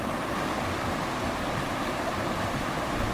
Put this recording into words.
The river "Rems" at noon on a rainy spring day.